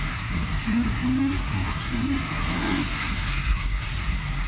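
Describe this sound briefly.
BMW E30's engine revving up and down again and again as the car is driven hard on snow.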